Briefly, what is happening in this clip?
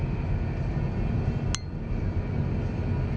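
Steady road and engine noise of a car driving, heard from inside the cabin.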